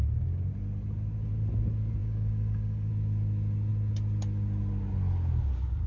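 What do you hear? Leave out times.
Turbocharged Honda D16Z6 SOHC four-cylinder engine heard from inside the Civic's cabin on the move.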